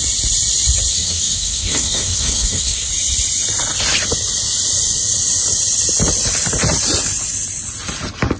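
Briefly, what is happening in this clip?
Magnesium ribbon fizzing in 6 M hydrochloric acid as it gives off hydrogen.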